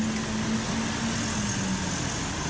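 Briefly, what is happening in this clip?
Road traffic with a motor vehicle's engine pulling away.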